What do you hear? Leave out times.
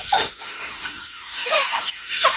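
A flock of chickens: many chicks peeping in short high chirps, mixed with hens clucking.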